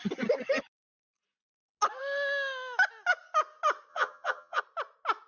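A woman bursting into laughter: a high squeal held for about a second, then a quick run of about a dozen short 'ha' pulses, about four a second, each falling in pitch.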